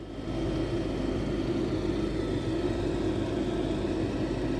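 Steady mechanical drone of running machinery, with a strong low hum. It grows louder about half a second in and then holds steady.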